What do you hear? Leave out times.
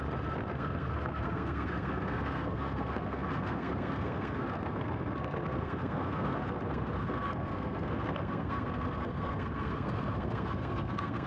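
Steady engine and road noise with wind buffeting, heard from aboard an open-sided passenger vehicle driving along a road.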